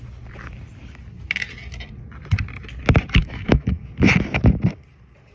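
Phone handling noise as the phone is turned around and set in place: a cluster of sharp knocks and scraping rubs, loudest between about two and a half and four and a half seconds in.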